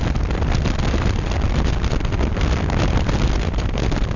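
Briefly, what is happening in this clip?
Loud, steady low rumble of a car driving, road and engine noise heard from inside, with wind buffeting the microphone.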